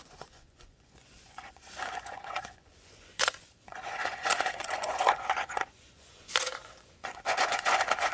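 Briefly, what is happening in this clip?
Paper-cup snack lid being peeled and torn open.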